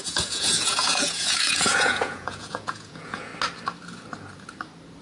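Small hinged plastic toy shield pieces handled and pressed together: scraping and rustling, loudest about one and a half seconds in, with scattered light clicks and one sharper click about three and a half seconds in.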